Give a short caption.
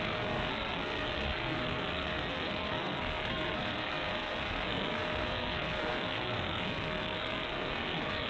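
Air rushing hard over an onboard camera's microphone on an RC flying wing in flight, with the steady whine of its electric pusher motor holding one pitch at constant throttle.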